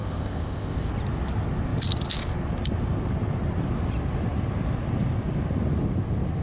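Steady low outdoor rumble, with a few short metallic clicks about two seconds in as fishing pliers work a lure's treble hooks out of a fish's mouth.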